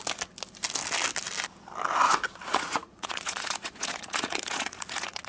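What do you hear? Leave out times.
Unboxing noise: the flap of a small paper toy-car box being pried open, and the clear plastic bag around a diecast model car crinkling as it is handled. A few light clicks come first.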